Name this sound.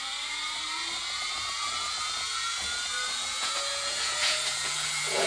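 spindle motor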